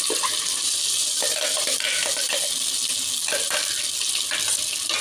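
Oil sizzling as brinjals fry in a pressure cooker. Irregular clicks and scrapes come from a spatula pushing ground masala paste out of a mixer jar into the pan.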